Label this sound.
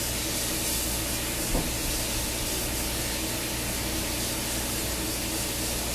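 room tone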